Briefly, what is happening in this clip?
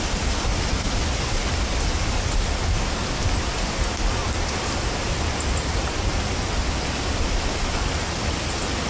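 Wind rustling the leaves of autumn trees in a steady hiss, with low gusts of wind buffeting the microphone and a few faint high ticks.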